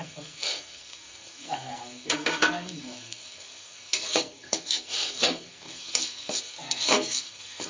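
Flat metal spatula scraping and stirring mushrooms frying in oil in a kadai. A steady sizzle runs under repeated scrapes and clinks of metal on the pan, bunched about one and a half seconds in and again from about three and a half seconds in to near the end.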